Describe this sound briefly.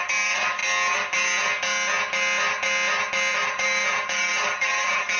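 Several Simplex fire alarm horns sounding together in alarm, driven by a Simplex 4004 fire alarm control panel. They make a loud, fast, even pulsing that goes on without a break.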